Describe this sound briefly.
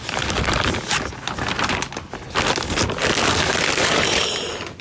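Clear plastic bag crinkling and rustling continuously as a bike rack is pulled out of it.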